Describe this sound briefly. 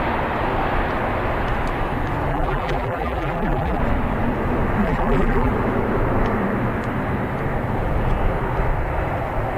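Airbus A220-300 jet engines running as the airliner rolls along the runway.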